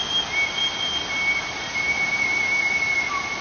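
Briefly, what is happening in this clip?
River rapids rushing as a steady hiss of white water.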